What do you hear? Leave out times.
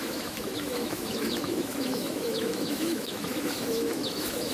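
A large flock of racing pigeons cooing together inside stacked transport crates, a steady dense chorus with scattered clicks and scratches.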